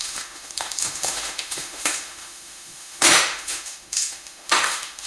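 Cardboard and plastic toy packaging being handled and pulled apart: scattered crinkles and clicks, with a sharp knock about three seconds in and a smaller one about a second and a half later.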